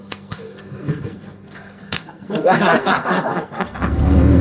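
A few sharp smacks, then a burst of laughter about halfway through. In the last second an engine comes in, running low and steady.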